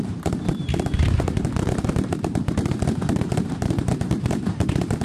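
Fireworks going off in a dense barrage: many rapid, overlapping bangs, several a second, without a break.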